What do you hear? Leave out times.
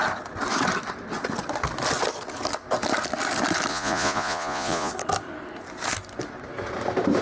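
2015 Contenders football card packs being opened by hand: foil wrappers crinkling and tearing, with cardboard and cards rustling and clicking in quick, irregular bursts.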